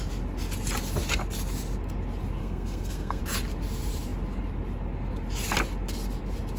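Paper pages of a notebook being turned and brushed by hand, making a few soft rustles over a faint steady hum.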